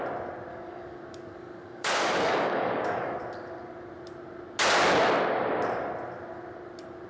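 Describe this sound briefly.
IWI Masada 9mm pistol firing single shots of 115-grain full metal jacket ammunition at a slow pace.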